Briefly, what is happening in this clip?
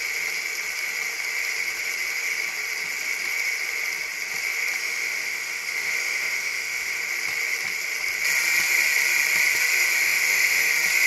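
LEGO Technic V6 engine model running.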